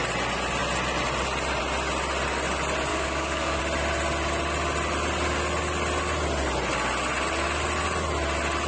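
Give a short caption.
Isuzu OHC diesel engine running at idle.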